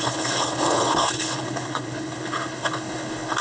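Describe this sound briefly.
Scattered plastic clicks and knocks as the back cover of a Brother PT-H200 P-touch label maker is fitted and snapped shut.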